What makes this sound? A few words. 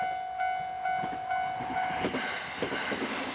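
crossing bell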